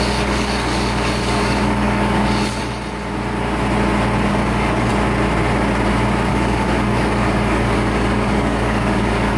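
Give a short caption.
Crane engine running steadily while hoisting a heavy diesel power pack on its wire rope.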